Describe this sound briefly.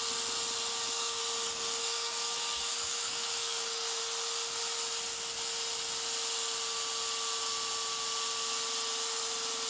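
Chicago Electric finger sander (a small electric belt file) running steadily. Its motor gives a constant whine over the hiss of the abrasive belt sanding carved wood.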